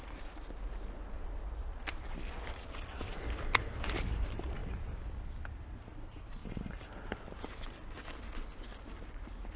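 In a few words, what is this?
pruning scissors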